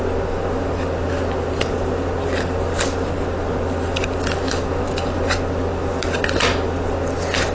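Tarot cards being drawn from the deck and laid down on a cloth: a few scattered short, sharp card snaps and clicks, the loudest about six and a half seconds in, over a steady low hum.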